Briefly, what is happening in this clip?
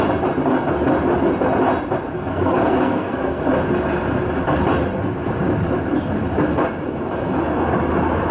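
Passenger train running along the track, its wheels clacking over rail joints.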